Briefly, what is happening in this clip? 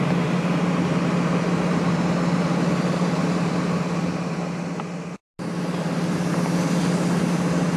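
British Airways Boeing 787-8's Rolls-Royce Trent 1000 engines running at taxi power as the airliner rolls along the taxiway, a steady hum and rush.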